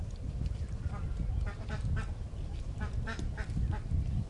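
Short animal calls, several in quick succession, over a steady low rumble.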